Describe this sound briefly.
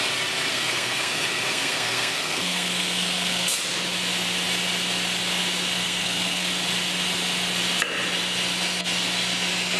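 SNX nVision contour edgebander running while a panel's edge is fed through it by hand to apply edgebanding.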